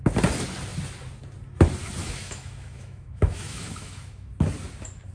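Clothing being handled and tossed: four rustling swishes about a second and a half apart, each starting with a sharp knock.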